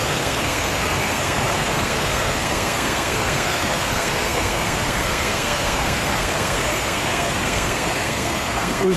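Steady rush of water pouring over a dam's concrete overflow weir and down the spillway, an even hiss-like roar that does not change.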